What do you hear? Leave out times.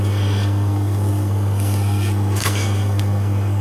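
A steady low hum.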